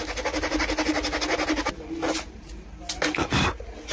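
Metal hand file rasping across the hardened Araldite-and-sawdust filler on the toe of a cricket bat, in quick short strokes. A few louder, rougher scrapes come about three seconds in.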